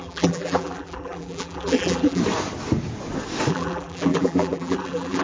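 Scattered clicks and knocks of gear being handled in a race car's cockpit, with low voices in between.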